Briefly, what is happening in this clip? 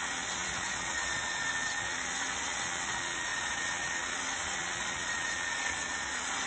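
Ryobi corded hammer drill running in hammer-and-rotation mode, boring an anchor hole into a concrete floor. It runs continuously with a steady high motor whine.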